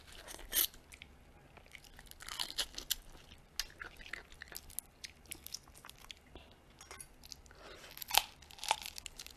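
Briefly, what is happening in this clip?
Raw tiger prawn being peeled by hand close to the microphone: the shell and head crackle and snap in short irregular bursts.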